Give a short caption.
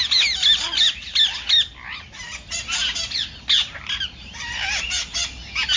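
Rose-ringed (Indian ringneck) parakeets squawking and chattering: a dense run of rapid, high-pitched screeching calls.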